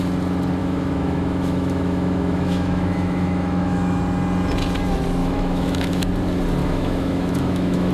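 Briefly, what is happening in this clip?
John Deere 333G compact track loader's diesel engine running steadily under load, with branches and brush cracking and snapping as its debris grapple pushes through fallen timber.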